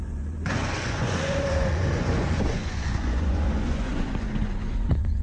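Ski-Doo Skandic 900 ACE snowmobile, its three-cylinder four-stroke engine idling, then pulling away under a second in. A loud, steady rushing noise joins the engine as it runs on at speed.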